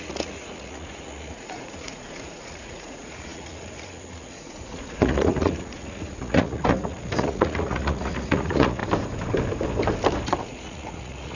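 A 2017 Trek Remedy 7 mountain bike on a dirt trail: a steady rumble of tyres and wind on the microphone, then for about five seconds from near the middle a run of loud, irregular knocks and rattles as the bike goes over rough ground.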